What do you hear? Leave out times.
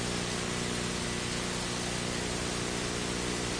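Steady hiss with a low, even hum of several steady tones.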